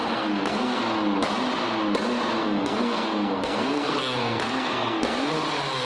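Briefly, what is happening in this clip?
BMW F82 M4's S55 twin-turbo straight-six revving stationary with its exhaust valves open, through custom high-flow downpipes and a pop-and-bang ECU map.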